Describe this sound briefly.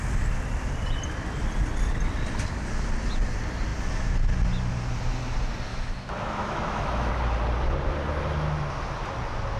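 Diesel engines of semi-trucks running as tractor-trailers roll past at low speed, their sound rising and falling.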